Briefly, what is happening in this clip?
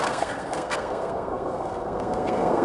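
Skateboard wheels rolling on rough asphalt, with several sharp clacks of the wooden board popping and landing.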